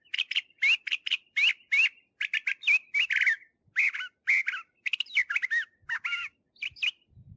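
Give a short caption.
Brown thrasher singing.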